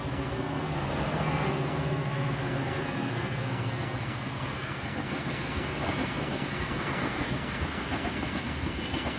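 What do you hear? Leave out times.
Freight train passing close by at speed.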